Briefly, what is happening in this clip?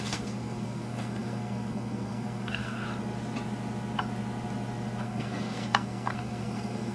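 Steady low hum with a few faint, short clicks and taps scattered through.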